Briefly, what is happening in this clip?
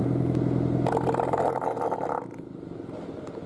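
Two South American sea lions calling together.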